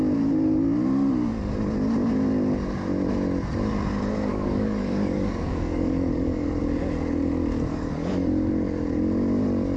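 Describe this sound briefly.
KTM 350 XC-F dirt bike's four-stroke single-cylinder engine working under load up a loose gravel climb, its note rising and falling with throttle and gear changes.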